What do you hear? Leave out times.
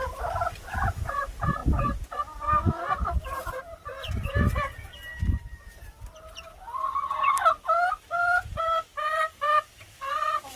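Five-week-old chicks cheeping in quick runs of short, repeated peeps while they feed.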